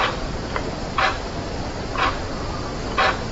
Sound effects > Other mechanisms, engines, machines
ticking of the clock 2
ticking of the clock
clock, ticking, time